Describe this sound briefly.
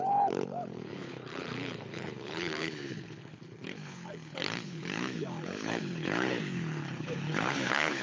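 Honda CRF50 pit bike's small single-cylinder four-stroke engine revved hard in four or five short, even bursts of throttle during a two-up wheelie. Later it gives way to an uneven, wavering mix of engine and voices.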